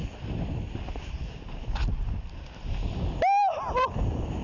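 Wind buffeting the microphone as a tandem skydive lands on sand, then about three and a half seconds in a short, loud whoop from the skydiver, rising and falling in pitch, and a brief second cry just after.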